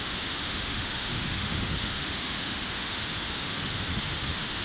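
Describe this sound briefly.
Steady rush of a mountain stream pouring over a low concrete weir: an even, unbroken wash of water noise.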